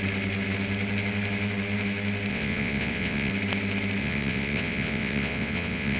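A tricopter's motors and propellers running steadily in flight, heard close up from a camera mounted on the craft: an even hum at a steady pitch with a thin high whine above it. There is one short click a little past the middle.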